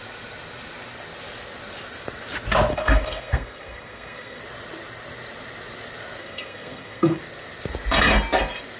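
Pots and cooking utensils clattering and knocking in two short bursts, about two seconds in and again around seven to eight seconds in, over a low steady hiss.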